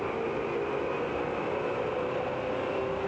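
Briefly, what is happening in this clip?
Tokyu 8500 series electric train accelerating away from a station, heard from inside the car.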